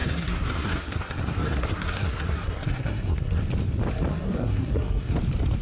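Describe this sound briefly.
Wind rushing over the microphone and mountain bike tyres rolling over a dirt singletrack, with rattles and knocks from the bike over the rough ground. The loudness dips and surges as the speed changes.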